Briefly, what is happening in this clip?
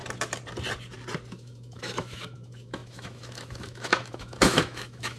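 Funko Pop box being opened and its clear plastic insert pulled out and handled.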